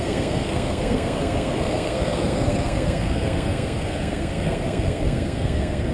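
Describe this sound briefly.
Steady rush of wind over a helmet-mounted action camera's microphone, mixed with the rumble of mountain bike tyres rolling fast on a concrete trail, with a few faint rattles early on.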